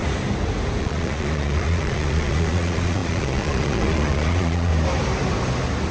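Steady hiss of light rain over a city park, with a low rumble of city traffic underneath that swells about four seconds in and eases off at five.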